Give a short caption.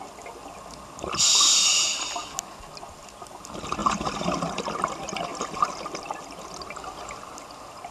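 A scuba diver breathing through a regulator, heard underwater.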